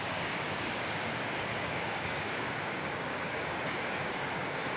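Steady rush of fast-flowing mountain stream water, with two faint short high chirps near the end.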